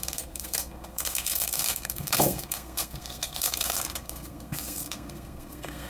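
Scissors snipping open a foil trading-card booster pack, then the wrapper crinkling as the cards are pulled out. A run of sharp clicks and crackles, loudest about two and a half seconds in, that dies down near the end.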